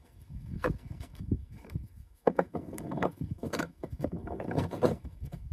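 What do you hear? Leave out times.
An ignition coil and small steel sleeves handled and set down on a wooden tabletop: irregular light knocks and rubbing.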